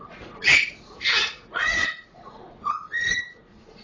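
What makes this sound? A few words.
parrot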